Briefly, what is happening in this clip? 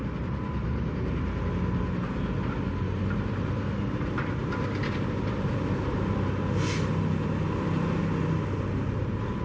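Heavy truck's diesel engine running steadily over constant traffic and site noise.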